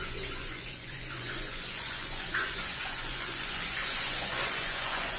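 Bathroom tap running steadily, filling a large rubber balloon fitted over its spout with water.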